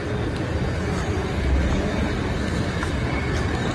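Outdoor ambience: a steady low rumble with a brief louder low swell just before the middle, and a few faint ticks.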